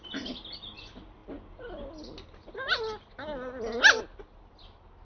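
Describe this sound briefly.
Puppies yelping and whining as they play-fight: a string of short, high-pitched cries that bend in pitch.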